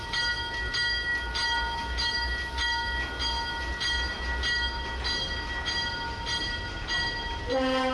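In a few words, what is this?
diesel locomotive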